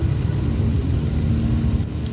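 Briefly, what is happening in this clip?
Illuminated fountain jets spraying and splashing down into the basin.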